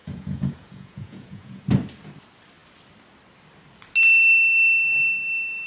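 LEGO brick wall sections rubbing and knocking as one is fitted onto the other, with a sharp click about two seconds in. A single bright bell-like ding follows about four seconds in and rings on for about two seconds.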